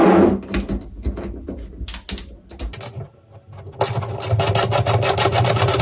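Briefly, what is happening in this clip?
Ratchet wrench clicking rapidly in two long runs while backing fasteners out of a metal throttle body, with a few knocks of parts and tools set down on the bench.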